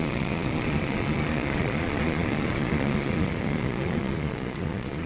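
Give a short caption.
Glasair experimental aircraft's piston engine and propeller heard from inside the cockpit, running steadily while lining up.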